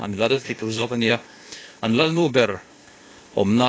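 Honey bees buzzing close by, loud in three passes whose pitch swoops up and down as the bees fly past: one through the first second or so, one in the middle, and one at the end. A quieter hum of the swarm lies between.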